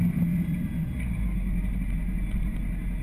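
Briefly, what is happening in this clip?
Motorcycle engine running steadily with a constant drone while under way.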